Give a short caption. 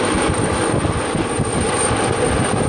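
Coastguard AgustaWestland AW139 twin-turbine rescue helicopter hovering close by, its rotor and engines running with a dense, steady noise and an uneven low rumble that surges and fades.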